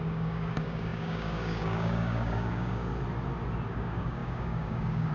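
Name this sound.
car engine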